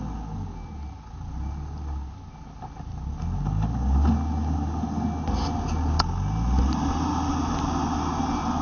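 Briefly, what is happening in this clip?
Wheeled excavator's diesel engine working under hydraulic load, revving up and down repeatedly as the boom and bucket dig and move soil.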